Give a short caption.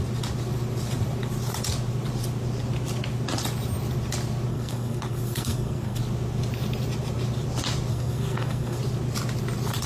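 Light, scattered clicks and snaps of baseball trading cards being shuffled and sorted by hand.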